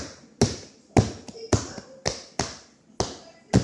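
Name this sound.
finger tapping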